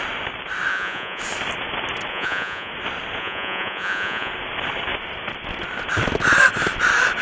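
Harsh static hiss, as from a degraded camera recording, broken by irregular rasping, croak-like bursts. The bursts grow louder and come faster near the end.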